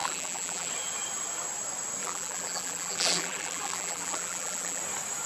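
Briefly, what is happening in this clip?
Steady high-pitched insect drone over a background hiss, with a few brief soft clicks and rustles.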